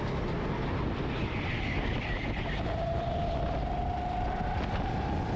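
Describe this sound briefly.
Go-kart engine from onboard, revving up along the straights and dropping back into the corners several times, over a steady rumble.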